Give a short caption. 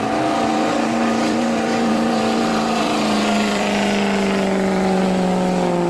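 Street diesel pickup truck's engine at full throttle under load in a truck pull. It holds one steady high pitch that sags slowly.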